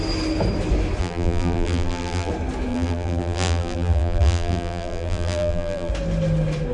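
Seoul subway Line 2 train heard from inside the carriage: a steady low rumble of wheels on track, with a motor whine that falls slowly in pitch as the train slows, and a few faint clicks.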